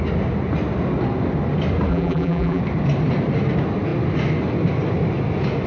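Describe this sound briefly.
Postojna Cave tourist train running through the cave.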